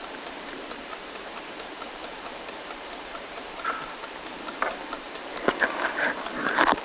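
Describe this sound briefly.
Bodum mechanical kitchen timer ticking steadily and faintly.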